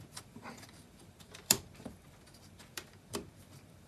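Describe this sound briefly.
Scattered sharp clicks and light knocks as Corsair Vengeance RGB Pro memory sticks are handled and pressed into the motherboard's RAM slots, the slot latches snapping shut.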